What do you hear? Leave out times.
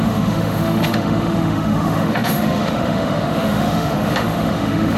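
JCB backhoe loader's diesel engine running steadily under load while its rear bucket digs, with scattered sharp knocks and scrapes as the bucket works through soil and stones.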